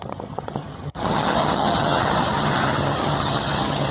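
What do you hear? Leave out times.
Steady rain hissing on wet pavement, with a faint low hum underneath.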